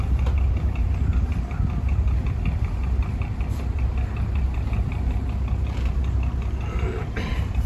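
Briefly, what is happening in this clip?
Houseboat engine running steadily under way: a deep, even hum with a fast regular tick, and a few brief sharp clicks.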